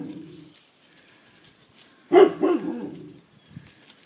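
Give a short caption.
Young puppies, almost six weeks old, barking and yapping at play in short bouts.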